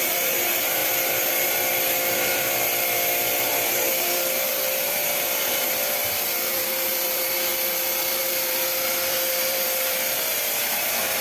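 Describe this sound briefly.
Kärcher K5 pressure washer running with a wet-sandblasting nozzle, its jet of water and abrasive sand hissing steadily against a metal pot to strip oil paint and varnish, with a steady whine from the machine underneath.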